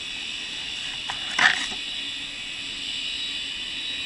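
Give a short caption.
Steady hiss from a Water Wolf underwater camera, broken by a few sharp clicks and knocks.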